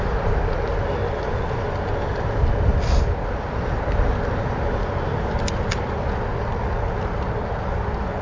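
Steady rumbling wind on a chest-mounted action camera's microphone and tyre noise from a 2022 Trek DualSport 2 hybrid bicycle rolling along. There is a short sharp click about three seconds in and two more close together a few seconds later.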